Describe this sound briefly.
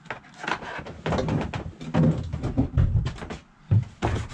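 Clicks and knocks of a plug and cord being handled.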